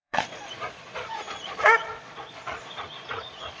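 Dog giving one short, sharp bark about two seconds in, among softer scattered sounds.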